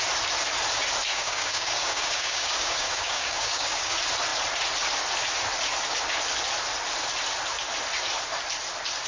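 Steady rain, with many separate drops ticking, slowly fading out.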